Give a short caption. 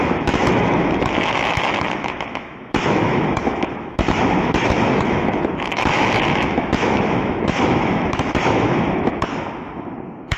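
Fireworks going off in a dense, near-continuous run of bangs and crackling.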